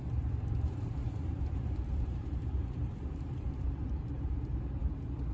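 Steady low rumble of a vehicle's engine and road noise, heard from inside the cabin.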